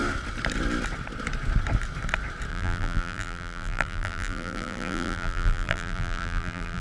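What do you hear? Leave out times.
KTM 300 EXC single-cylinder two-stroke dirt bike engine running under load while riding over rough grass, picked up by a handlebar-mounted camera, with wind buffeting and frequent knocks from the bumps.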